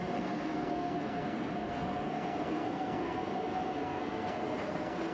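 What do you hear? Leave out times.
NSB BM 69 electric multiple unit approaching and passing close by.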